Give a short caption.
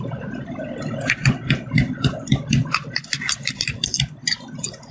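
Hard-boiled eggs being peeled by hand over steel plates.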